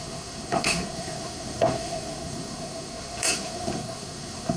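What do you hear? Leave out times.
Small hand chisel cutting notches in a thin wooden kumiko strip.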